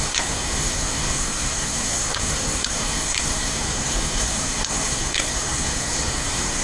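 Computer mouse button clicking: seven sharp single clicks in groups of two or three, about half a second apart, as folders are opened in a file dialog. A faint steady hiss with a thin high whine lies under them.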